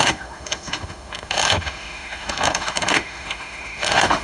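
LEGO bricks of a hand-built Kamen Rider Force Riser belt clacking and rattling as its moving part is worked by hand: about four short plastic clacks spread over a few seconds.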